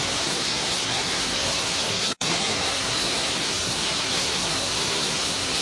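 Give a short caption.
Large waterfall pouring into a river: a loud, steady rushing hiss of falling water.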